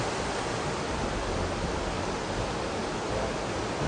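Shallow rocky creek rushing over rapids: a steady, even rush of running water.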